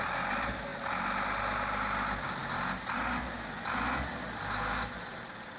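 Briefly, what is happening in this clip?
Powerstar 2628 tipper truck's diesel engine idling steadily.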